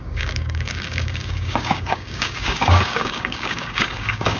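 Thin clear plastic bag crinkling in the hands as a diecast toy truck is handled in it, with a foam packing sheet rustling as it is lifted out of the box. Irregular crackles and rustles throughout, with a few sharper crackles about two and three seconds in.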